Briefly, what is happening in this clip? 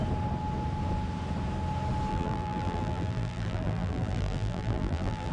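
Motor boat running at speed over open sea: a steady low engine drone with a thin whine above it, water rushing and spraying along the hull, and wind buffeting the microphone.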